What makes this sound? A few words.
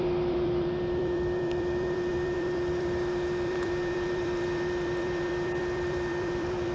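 machine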